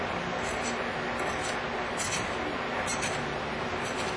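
A hand file scraping the cut ends of heavy solid copper wire to clean them up: a few short, irregular scratching strokes over a steady background hiss.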